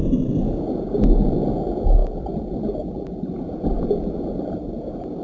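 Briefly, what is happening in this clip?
Muffled underwater rumble and water noise picked up by a camera in a waterproof housing, swelling and easing irregularly with occasional low thumps.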